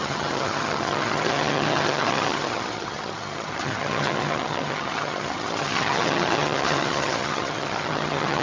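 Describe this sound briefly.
Small Black Sea waves breaking and washing up a shell-strewn shore.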